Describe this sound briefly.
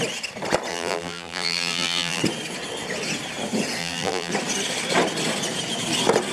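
Two electric radio-controlled monster trucks racing over a dirt track: motors and drivetrains whining up and down in pitch with the throttle, tyres scrabbling on dirt, and sharp thuds now and then as the trucks land off jumps.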